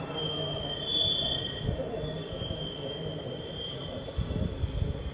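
Rhaetian Railway Bernina Express train's wheels squealing high and shifting in pitch as it rounds the curved viaduct, over a low rumble.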